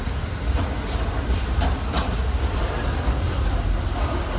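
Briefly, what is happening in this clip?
Long freight train of container wagons rolling past close by: a steady low rumble with irregular sharp clicks and knocks from the wheels on the track.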